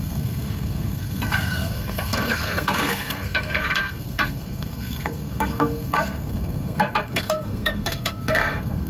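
Two metal spatulas scraping and clanking against a large flat round pan as pad thai noodles and bean sprouts are stir-fried and tossed, over a steady frying sizzle. The clanks come in irregular runs from about one and a half seconds in, some of them ringing briefly.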